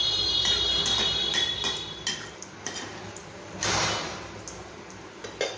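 A spatula tapping and clicking against a nonstick frying pan while turning dried red chillies frying in hot mustard oil: a quick run of sharp taps, a short scrape about three and a half seconds in, and one more knock near the end.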